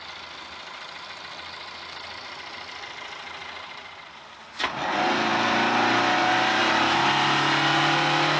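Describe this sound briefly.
Yamaha F130 four-stroke outboard idling.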